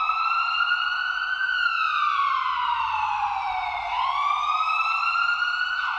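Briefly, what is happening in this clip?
Emergency-vehicle siren on a wail setting.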